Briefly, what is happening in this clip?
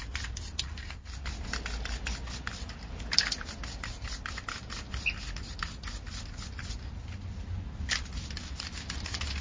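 Aerosol spray paint can hissing in long bursts while the first coat of paint goes onto a car's side.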